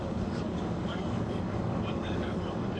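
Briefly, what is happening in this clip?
Steady tyre and road noise heard inside the cabin of a 2011 VW Tiguan SEL cruising at highway speed on 18-inch wheels with low-profile 50-series tyres. It is an even rumble and hiss that holds at one level throughout.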